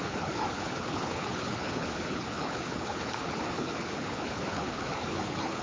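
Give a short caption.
Shallow rocky river flowing steadily, a continuous rush of water over stones, with a few faint splashes from children wading in it.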